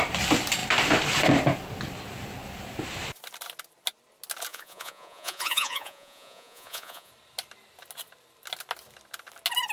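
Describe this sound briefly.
Hands working onion rings in breadcrumbs and setting them on a baking tray: a run of light taps, clicks and rustles.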